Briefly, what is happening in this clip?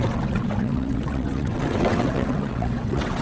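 Harbour tour boat under way.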